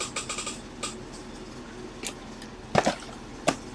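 Cardboard trading-card hobby boxes being handled and shifted on a table: a few light knocks and scuffs, the loudest about three seconds in.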